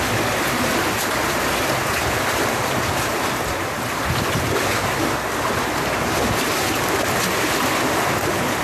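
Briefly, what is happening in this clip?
Sea surf washing steadily against the shore, with a few brief sharp clicks scattered through.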